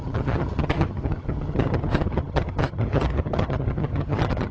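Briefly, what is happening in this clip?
Cabin sound of a Volkswagen MK5 GTI at speed: the turbocharged four-cylinder engine running under load, mixed with heavy wind and road noise on the microphone and many short clicks and knocks from the stripped interior.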